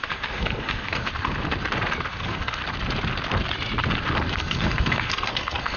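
Mountain bike rolling fast over loose rocky scree: a dense crackle of tyres crunching over small stones and the bike rattling, over a low rumble.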